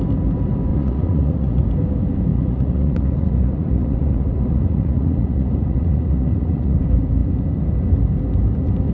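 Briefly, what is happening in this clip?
Cabin noise of an Airbus A320neo climbing out after takeoff: its turbofan engines at climb power heard inside the cabin as a steady, loud, deep noise.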